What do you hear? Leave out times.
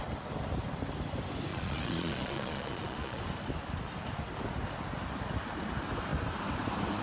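Motorcycle engine running as it rides along a city street, with steady road and traffic noise.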